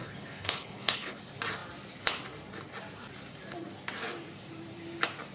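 Kitchen knife chopping red bell pepper on a plastic cutting board: sharp, irregularly spaced taps of the blade hitting the board, about seven in all.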